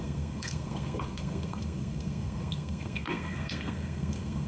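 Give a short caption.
Fingers prying apart cooked mussel shells: scattered sharp clicks and small cracks of shell.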